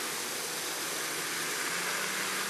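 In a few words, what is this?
noise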